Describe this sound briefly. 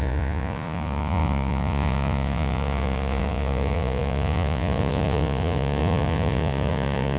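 Ursus C-355 tractor's four-cylinder diesel engine running steadily as it pulls a plough through the soil.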